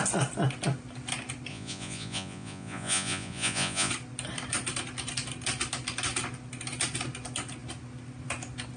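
A woman laughs briefly at the start. Then comes a faint, irregular clicking of typing on a computer keyboard.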